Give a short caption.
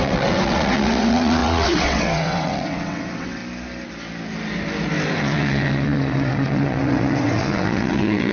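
NASCAR Next Gen Cup cars' V8 engines running at racing speed, their pitch repeatedly climbing and falling as they accelerate, shift and slow.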